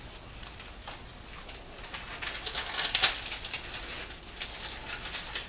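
Bible pages rustling as they are turned, in soft, scattered brushes of paper that cluster about two and a half seconds in, with a few lighter ones near the end.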